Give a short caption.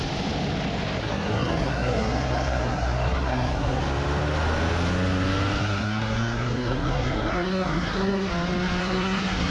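Rotax kart's 125cc two-stroke single-cylinder engine heard from on board.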